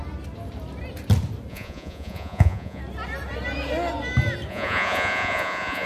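A volleyball is struck three times during a rally, each hit a sharp thump a second or more apart. Players and spectators call out throughout, and the voices swell into loud shouting near the end.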